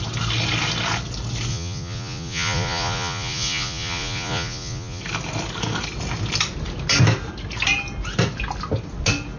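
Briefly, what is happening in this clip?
Hot water poured from a pot over chicken bones in a stainless steel bowl.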